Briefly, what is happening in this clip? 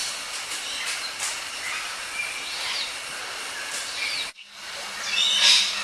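Bush stone-curlews scolding.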